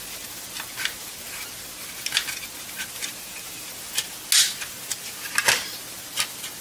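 Scattered light clicks and taps of a multimeter's circuit board and plastic case being handled and pressed together, the sharpest click about four and a half seconds in and another about a second later.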